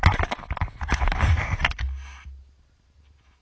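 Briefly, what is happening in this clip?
Scraping and rubbing noise on a floor-level camera as a cat paws at it.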